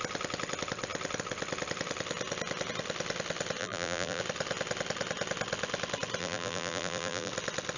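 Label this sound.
model engine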